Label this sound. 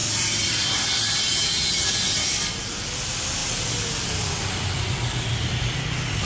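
angle grinder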